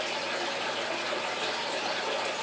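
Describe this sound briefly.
Aquarium water circulating: a steady, unchanging rush of running water, as from a tank filter's outflow.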